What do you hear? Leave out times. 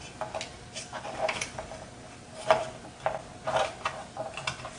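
Hard plastic drone canopy, battery and carbon-fibre frame handled by hand: irregular clicks, taps and scraping as the canopy is pressed and fitted over the battery and wires, in clusters with short pauses. A faint steady hum lies underneath.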